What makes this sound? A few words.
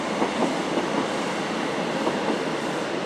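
train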